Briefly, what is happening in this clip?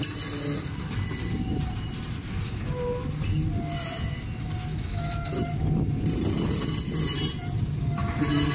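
Freight train of open wagons and container flats rolling slowly past, with a steady low rumble of wheels on rail.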